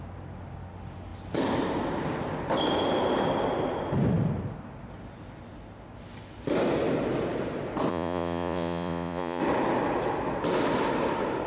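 Tennis balls struck by rackets and bouncing on an indoor court: about eight sharp hits a second or two apart, each ringing on in the hall's long echo.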